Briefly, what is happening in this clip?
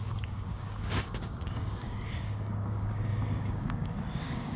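Road traffic.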